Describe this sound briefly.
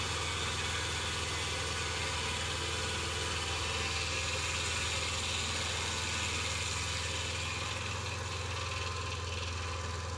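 Engine of a Mobile Dimension Model 12 sawmill running steadily at idle, a low even drone, with the saw not cutting.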